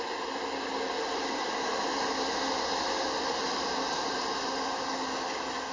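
A VIA Rail passenger train passing close by: its P42DC diesel locomotive's engine drones steadily while the passenger cars roll past with loud, steady wheel-on-rail noise.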